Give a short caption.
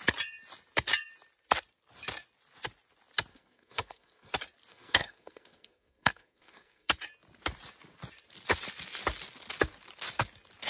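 Metal hoe blade chopping into hard red clay.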